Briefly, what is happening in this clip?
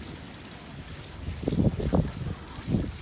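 Steady trickle of running water.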